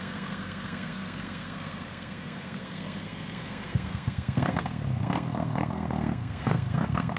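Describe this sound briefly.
A four-wheel drive's engine idling steadily.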